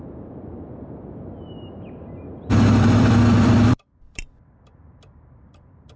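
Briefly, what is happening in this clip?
Outdoor ambience.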